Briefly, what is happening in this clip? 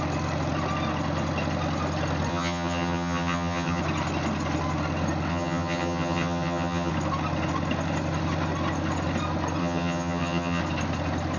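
Small Caterpillar crawler tractor's engine running steadily as the machine drives slowly along on its tracks.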